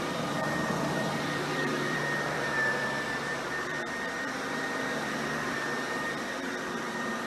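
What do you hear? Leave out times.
Eureka Bravo 9206 upright vacuum running steadily while being pushed over carpet, its motor giving a steady high whine whose pitch wavers slightly. The motor has just had a partial rebuild, with one of its two bearings replaced.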